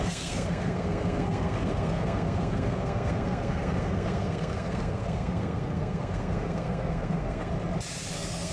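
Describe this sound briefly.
Diesel-electric locomotives running with a steady engine drone as they move along the sidings.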